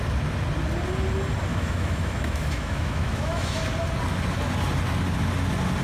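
Steady low engine hum with faint voices in the background, and a couple of light clicks.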